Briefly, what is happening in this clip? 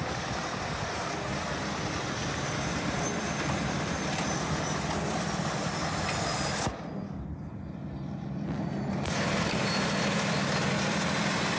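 Diesel engine of an Altec bucket truck running.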